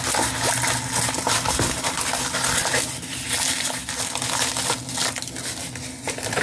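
Plastic packaging of a diamond painting kit crinkling as it is handled, an irregular run of crackles that grows softer about halfway through.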